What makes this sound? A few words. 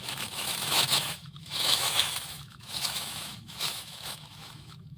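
leaf litter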